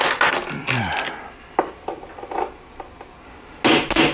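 Hammer blows on a steel drift punch, driving at a ground-off steel rivet in a snowmobile's aluminum tunnel bulkhead: a quick run of sharp metallic strikes, a few lighter taps, then two more hard strikes near the end. The rivet is not budging under hand punching.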